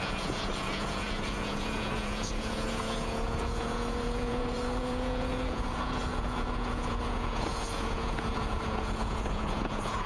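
BMW E30 driving at a steady pace: a steady engine drone under road and wind noise. The engine note rises slightly about halfway through, then eases off again.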